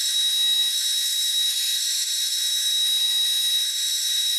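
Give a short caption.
Drill press running, sped up so it sounds like a steady high-pitched whine over hiss.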